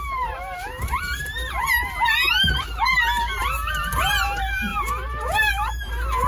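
Several newborn Jindo puppies squealing and whining at once, many thin overlapping cries wavering up and down in pitch. A soft thump near the end.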